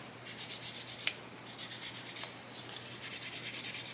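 Small sanding stick rubbed in quick back-and-forth strokes over a plastic model part, a fast run of light rasping strokes with a short pause about one and a half seconds in. The part is being sanded flat where a moulded ridge was just shaved off.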